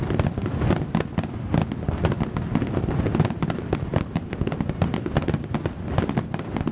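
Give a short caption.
Aerial firework shells bursting in a continuous rapid barrage.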